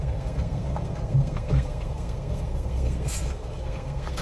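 Vehicle engine and tyre noise heard from inside the cab, a steady low rumble, with a few short knocks and rattles as it rolls over a muddy, potholed dirt track.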